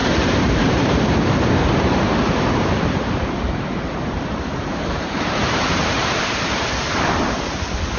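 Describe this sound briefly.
Surf washing up a sandy beach, a steady hiss that swells and fades as each wave runs in and draws back.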